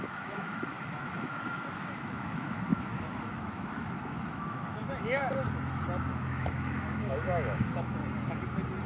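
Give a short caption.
Outdoor ambience with distant, indistinct voices and a steady high whine.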